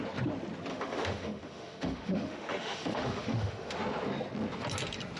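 A rope hauled hand over hand through a pulley rigged on a boat, winching a shark aboard, gives irregular knocks and short creaks.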